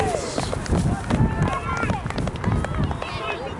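Several women footballers shouting and cheering at once, overlapping high-pitched calls that begin abruptly, the players celebrating a goal. A low rumble runs underneath.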